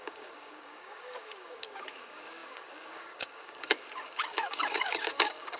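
A few sharp clicks and light knocks as a frying pan is handled and shifted on a portable gas stove's grate, with faint voices in the background.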